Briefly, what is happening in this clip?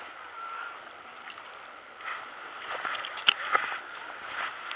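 Lake water splashing and sloshing as a landing net is dipped and shaken in the shallows to release a trout.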